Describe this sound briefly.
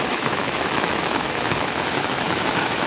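Heavy rain falling steadily onto a flooded street: an even hiss of drops striking standing water.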